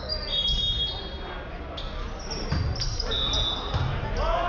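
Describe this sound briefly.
Volleyball rally in a large, echoing gymnasium: sharp knocks of the ball being hit and landing on the hardwood, short high sneaker squeaks a few times, and players and spectators calling out.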